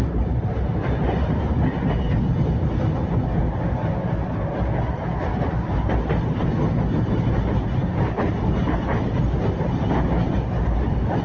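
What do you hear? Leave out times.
Tatra T3SU tram running on its rails, heard from on board. It starts with a steady hum over a lighter rumble.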